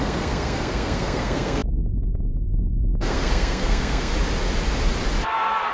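Heavy surf crashing, a loud steady rush of breaking water and spray. About two seconds in the hiss dulls for about a second. Near the end the rush cuts off sharply, leaving a few faint high tones.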